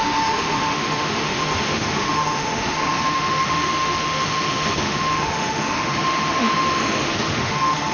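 Carpet-cleaning hot water extraction machine running steadily: a continuous rush of vacuum airflow with a high, steady whine.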